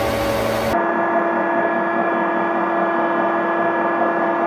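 Computerized Elna Lotus sewing machine winding a bobbin under its own motor: a steady whirring hum, its tone changing abruptly about a second in.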